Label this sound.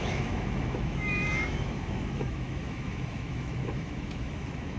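cat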